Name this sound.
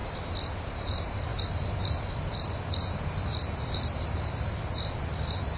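insect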